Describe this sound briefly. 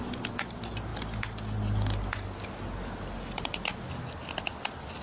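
A LionSTEEL fixed-blade knife whittling a wooden stick, making scattered sharp clicks and scrapes as shavings are cut.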